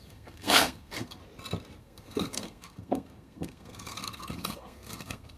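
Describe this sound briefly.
Handling noise: irregular clicks, knocks and scrapes close to the microphone.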